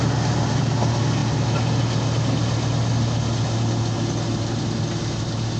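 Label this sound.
tractor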